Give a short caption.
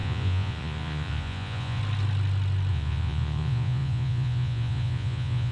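BMW E39 540i's 4.4-litre V8, fitted with the older 4.0-litre V8 intake manifold and an open cone air filter, idling steadily.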